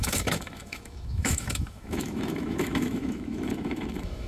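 A few sharp plastic clacks from a folding shopping trolley, then the trolley's small wheels rolling over concrete pavement with a steady rough rumble.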